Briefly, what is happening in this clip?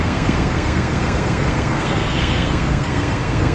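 Steady street traffic noise: the hum of vehicle engines and tyres on a busy road.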